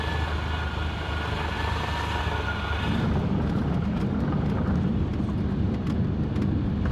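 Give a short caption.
Cabin noise of a single-engine light aircraft landing on a grass strip.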